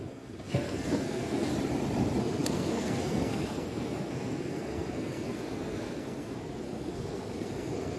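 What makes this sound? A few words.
sea waves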